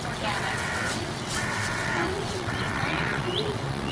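A bird giving harsh, drawn-out calls, three of them about a second apart, with a few short higher chirps near the end.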